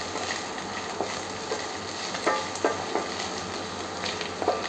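Chopped onions and garlic sizzling in oil in a stainless steel pan, stirred with a wooden spatula that scrapes the pan a few times.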